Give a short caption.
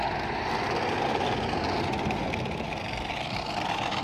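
Steady rush of motorway traffic passing beneath a footbridge, heard from above.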